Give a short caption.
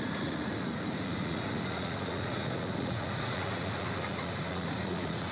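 Heavy diesel engines of Caterpillar D10N bulldozers and a Caterpillar 651E wheel tractor-scraper running under load, a loud steady drone.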